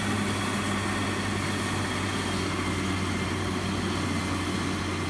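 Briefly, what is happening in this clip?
Hesston 7420 self-propelled forage harvester chopping maize, with a Same Centurion 75 tractor running alongside: a loud, steady blend of engine tones and machine noise.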